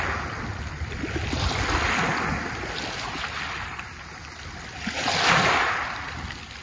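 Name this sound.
waves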